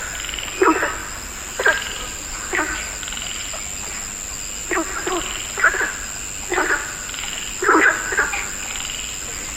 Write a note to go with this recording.
Frogs chirping, Firefly habitat area